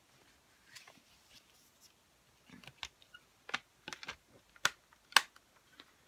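Plastic CD jewel case being handled and pressed shut: a run of sharp plastic clicks and taps in the second half, the loudest just before the end, after some light handling noise.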